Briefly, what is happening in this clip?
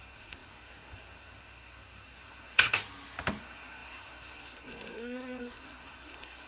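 A few sharp clinks of a spoon against the serving plate as creamy mushroom sauce is spooned over pork steaks.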